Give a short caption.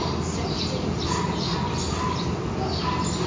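Birds chirping in the background: many short, high, falling chirps, irregularly spaced, over a steady low room hum.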